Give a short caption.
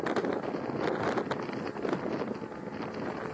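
60 hp outboard motor running steadily at speed as the boat planes.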